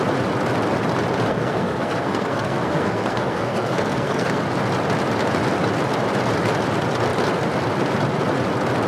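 Steady rain, a soft even hiss with no other sound over it.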